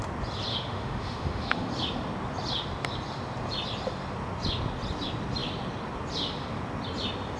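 Small birds chirping over and over, short high falling chirps about two a second, over a steady background hiss.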